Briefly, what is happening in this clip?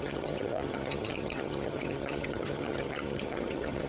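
A person chewing food, faint, with many small scattered clicks and taps.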